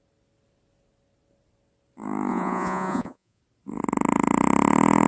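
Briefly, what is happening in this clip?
A Maltese snoring in its sleep.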